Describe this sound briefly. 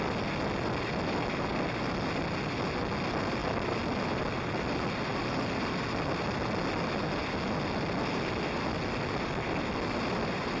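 Loud, steady rush of wind and riding noise from a motorcycle moving at a constant speed, with wind buffeting the microphone.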